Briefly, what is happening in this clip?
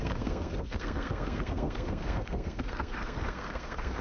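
Wind noise on an action camera's microphone over the steady rumble and rattle of a Knolly mountain bike rolling down dirt singletrack, with short knocks here and there as it goes over roots and rocks.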